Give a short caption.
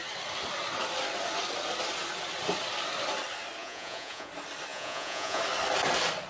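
Small battery-powered electric motor and gears of a toy RC car whirring as it drives over a laminate wood floor, with a few sharp knocks as it bumps into things.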